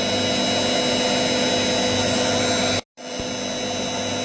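Electric motor of a bench end mill sharpening grinder running steadily with a hum, the end mill held out of the wheel so there is no grinding. The sound cuts out completely for a moment about three seconds in, then resumes.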